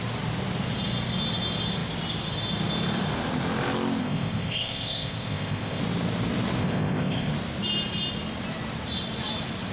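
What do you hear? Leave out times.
Steady traffic noise from a busy city avenue, with vehicle engines running and passing.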